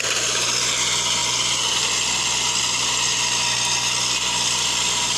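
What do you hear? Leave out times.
Kubota NeoStar A211N 21 hp compact tractor's three-cylinder diesel engine running steadily under load while it drives an earthing-up implement through the soil.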